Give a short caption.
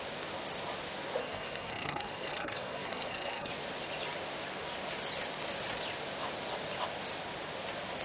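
Banded mongooses' high-pitched chirping calls: short chirps coming irregularly in clusters over a steady hiss.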